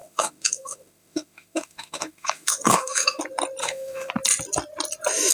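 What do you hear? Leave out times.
Close-miked chewing and crunching of crispy deep-fried catfish, with small crackles as the crisp coating and flesh are pulled apart by hand.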